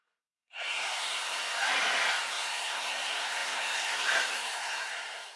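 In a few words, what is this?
electric motor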